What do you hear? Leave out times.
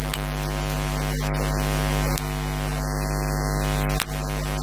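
Steady electrical mains hum with a stack of buzzing overtones, the sign of electrical interference in the audio chain. It is broken by sharp crackles.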